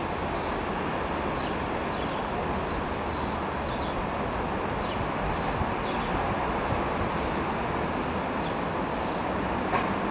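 A small bird repeating a short high chirp about twice a second, over a steady low rushing background.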